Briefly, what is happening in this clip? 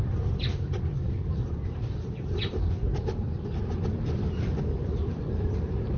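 Pencil sketching on paper: short, scratchy strokes coming in irregular bursts over a steady low background hum.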